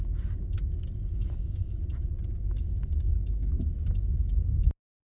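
Car engine idling, a steady low rumble with a few light clicks over it. It cuts off abruptly about four and a half seconds in, leaving silence.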